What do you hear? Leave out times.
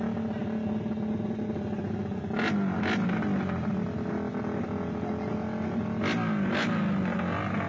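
A racing engine revved over and over close by, its pitch rising and falling with each blip, with short sharp cracks here and there among the revs.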